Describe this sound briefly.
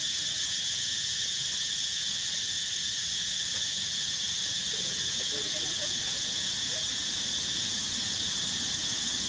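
A steady, loud, high-pitched drone of insects chorusing without a break, with faint low sounds underneath.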